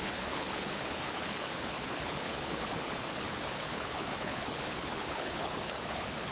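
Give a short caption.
A rocky stream running steadily over a string of small cascades into a pool. It carries quite a lot of water and makes an even rushing hiss.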